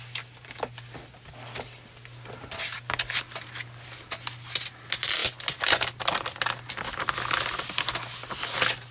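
Clear plastic bag crinkling and rustling as a sheet of cardstock is handled and slid out of it: a run of sharp crackles, loudest around the middle.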